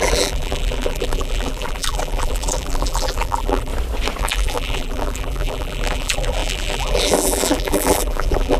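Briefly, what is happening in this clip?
Close-up eating sounds: chewing and crunching mouthfuls of hot-pot vegetables and beef, with sharp clicks of chopsticks on a plate and now and then a louder slurping or crunching mouthful, over a steady low hum.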